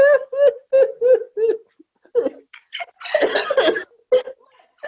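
Hearty laughter: a run of quick, evenly spaced "ha" pulses for about two seconds, then a breathier burst of laughter about three seconds in.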